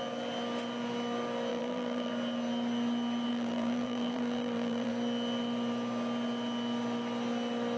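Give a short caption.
Howden refrigeration compressor on a chiller running steadily: a constant machine noise with a low hum and several higher steady tones over it.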